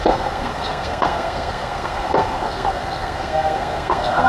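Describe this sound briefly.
Tennis rally.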